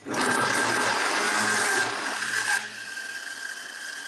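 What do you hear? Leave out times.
Countertop blender grinding raw pork into a paste.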